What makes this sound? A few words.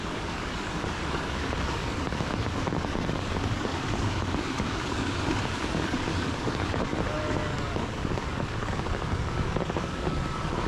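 rain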